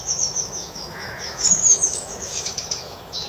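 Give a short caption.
Small songbirds singing.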